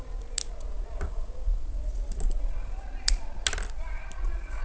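Several sharp clicks and taps, with a cluster of them about three and a half seconds in, over a steady low rumble.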